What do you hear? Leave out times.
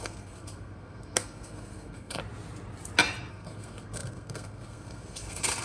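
Graham crackers being snapped apart by hand and set down in a glass baking dish: scattered sharp clicks and snaps.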